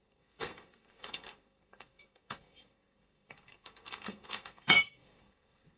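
Handling noise from a metal riser handlebar and a clear plastic bag: crinkles and light clicks over several seconds, then the bar is laid down with a brief metallic clink and ring about four and a half seconds in.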